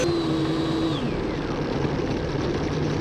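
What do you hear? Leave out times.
Electric ducted fan of an Avanti V3 RC jet whining over a steady rush of air, its pitch rising and falling with the throttle. There are several throttle bursts.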